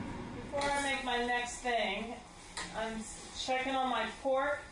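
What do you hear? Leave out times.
A woman's voice in three short phrases that the recogniser did not take for words, some syllables held as steady notes.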